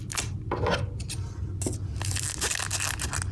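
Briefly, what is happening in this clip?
Foil booster-pack wrapper crinkling in the hands and being torn open.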